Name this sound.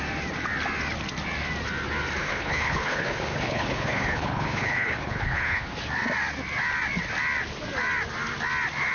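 crow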